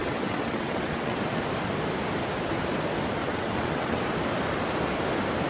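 Steady rushing of a mountain stream tumbling through a rocky gorge, an even unbroken noise.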